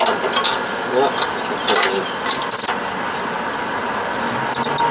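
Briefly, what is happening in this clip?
Scattered sharp metallic clicks and clinks of a socket wrench being worked on a small Tecumseh engine, coming in irregular clusters.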